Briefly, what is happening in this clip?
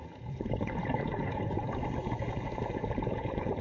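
Scuba diver breathing through a regulator underwater: a hissing inhale.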